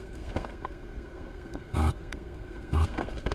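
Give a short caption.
Desoldering gun working on a power-supply circuit board.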